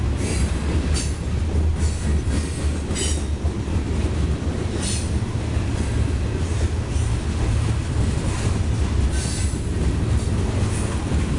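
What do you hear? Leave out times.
Covered hopper cars of a freight train rolling steadily past close by: a continuous low rumble of steel wheels on rail. Brief high squeals and clanks from the wheels and cars come at uneven intervals throughout.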